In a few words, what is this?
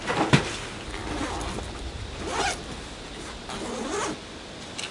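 zipper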